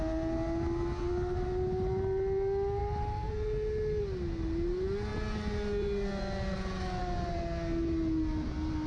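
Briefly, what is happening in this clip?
Racing motorcycle engine at high revs, heard from an onboard camera at speed on a track: its pitch rises and falls steadily with throttle through the corners, with a few sharp dips and jumps as gears are changed. Low wind rush sits under the engine.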